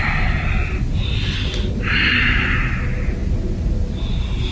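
A man breathing audibly, a few deep breaths in and out, while holding a yoga lunge stretch.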